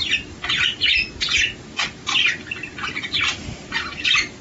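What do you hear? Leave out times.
Pet budgerigars chirping and chattering softly, a quick run of short, faint chirps that goes on without a break.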